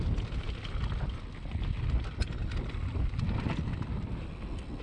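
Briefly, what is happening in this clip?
Mountain bike rolling fast down a dry dirt trail: heavy wind noise on the microphone over the crunch of tyres on loose dirt, with short rattles and knocks from the bike over bumps.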